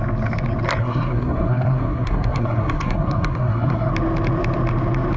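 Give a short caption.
Mountain bike rolling fast down a paved road, heard from a camera riding along: a steady loud rumble of wind on the microphone and tyres on asphalt, with a hum that rises slightly in pitch and frequent small rattles and clicks from the bike over bumps.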